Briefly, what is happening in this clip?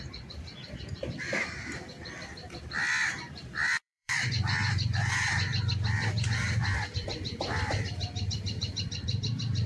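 Crow cawing.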